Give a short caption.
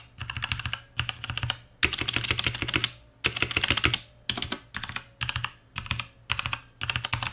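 Typing on a Redragon Draconic K530 60% mechanical keyboard with brown switches, double-shot ABS keycaps and a metal plate. It starts with short runs of keystrokes broken by pauses.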